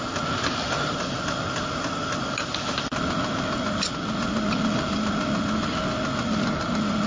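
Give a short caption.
Steady machine hum, with a few light metallic clicks as the dividing head is indexed round and the scriber marks graduation lines on the dial blank.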